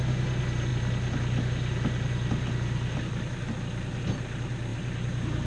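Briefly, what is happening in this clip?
Compact tractor engine running.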